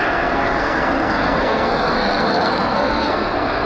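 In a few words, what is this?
jet airliner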